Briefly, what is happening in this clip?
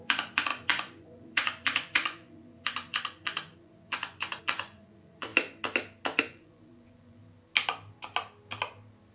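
Typing on a Keychron K2 mechanical keyboard with Gateron Red linear switches.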